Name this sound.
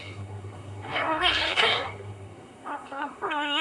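parrot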